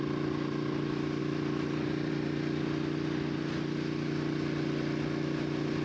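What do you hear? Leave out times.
Ducati Panigale V2's 955 cc L-twin engine through an Akrapovic exhaust, running at steady revs while the motorcycle cruises.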